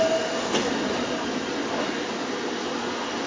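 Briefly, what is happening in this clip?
Fukui Railway 770-series tram running along street track, heard from inside the car: a steady rumble of running noise.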